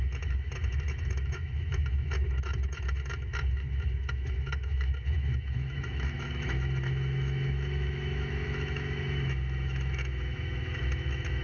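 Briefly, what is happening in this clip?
Drag-race Mustang's engine running, heard from inside the cabin.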